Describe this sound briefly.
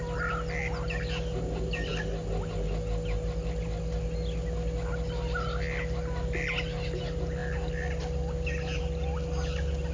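Egyptian geese calling, a run of short, repeated calls scattered throughout, over a steady low hum.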